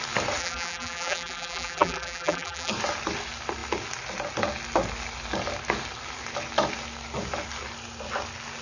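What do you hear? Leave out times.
Chicken and tomato masala sizzling in a nonstick frying pan.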